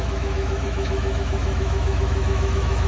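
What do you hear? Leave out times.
Porsche 928's V8 idling steadily.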